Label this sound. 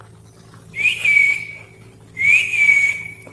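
whistling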